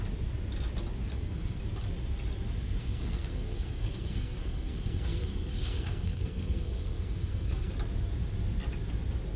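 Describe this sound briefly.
Light metal clicks and short scrapes from gloved hands working a lawn mower carburetor's throttle linkage and spring.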